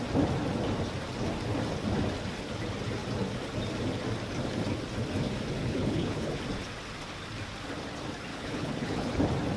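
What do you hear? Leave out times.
Steady rain with rolling thunder.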